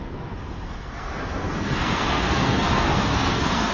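Small waves breaking and washing up a sandy shore, one wash swelling louder about halfway through, with wind rumbling on the microphone.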